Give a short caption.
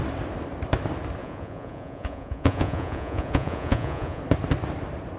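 Fireworks going off.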